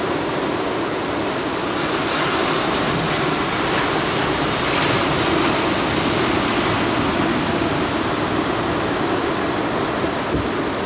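Pacific Ocean surf breaking on the beach: a steady wash of waves that swells slightly now and then. A brief low bump comes near the end.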